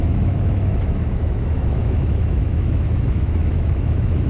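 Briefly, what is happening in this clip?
Harley-Davidson motorcycle's V-twin engine running steadily while riding, heard from a camera on the bike.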